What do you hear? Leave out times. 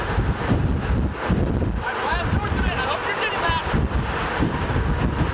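Tornado winds rushing around a storm-intercept vehicle.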